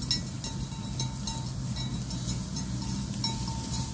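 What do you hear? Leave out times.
A grazing flock of sheep: small bells on the flock clink and tinkle on and off, over many fine crisp ticks of grass being cropped.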